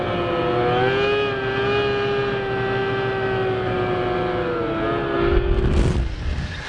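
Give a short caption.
A snowmobile engine running hard at high revs, its pitch holding high and wavering slightly.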